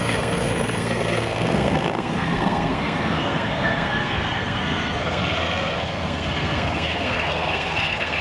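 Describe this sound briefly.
Military helicopters flying low past, one after another. First comes an AH-64 Apache's rotor and turbine noise.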